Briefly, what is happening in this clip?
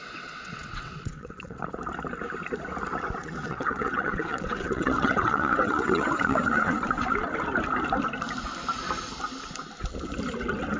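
Underwater sound picked up by a diver's camera in its housing: a continuous watery rush, with three bursts of hissing scuba exhaust bubbles.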